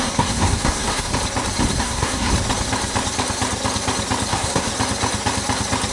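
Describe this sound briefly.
Large live-steam model showman's traction engine running while standing still, its steam engine beating at a fast, even rhythm.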